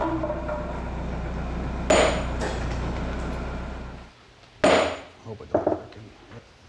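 A sledgehammer strikes a handled steel set held against the sawn edge of a granite slab, one sharp loud blow about four and a half seconds in followed by a couple of lighter knocks, rock-facing the edge into a chipped live edge. Before it, a steady low machine hum runs for about five seconds and then stops, with one sharp metallic clank about two seconds in.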